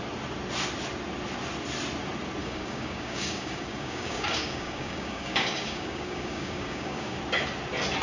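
Scattered metal clinks and clanks, about eight in all, over a steady shop hum, from an engine hanging on a hoist chain being worked into a Chevy pickup's engine bay.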